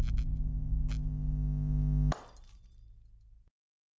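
Intro logo sting: a few sharp crashing hits over a held low bass drone, which cuts off abruptly a little over two seconds in, leaving a short fading tail and then silence.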